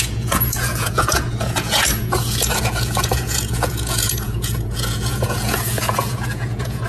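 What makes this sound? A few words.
knife sharpener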